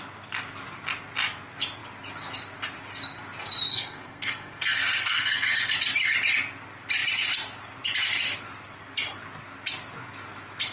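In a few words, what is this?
sunbird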